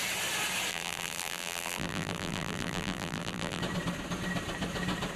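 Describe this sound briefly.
Belt-driven sawmill saw cutting through a log: a steady, dense hiss.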